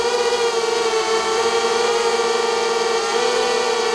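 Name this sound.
drone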